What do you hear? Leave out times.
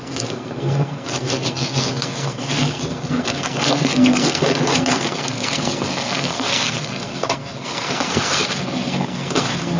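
Crinkling and tearing of a plastic poly mailer bag as it is cut with scissors and ripped open by hand, with many small crackles and clicks of handling as the taped box inside is pulled out.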